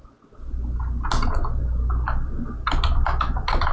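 Computer keyboard keystrokes: a few scattered clicks, then a quick run of keys near the end as a word is typed.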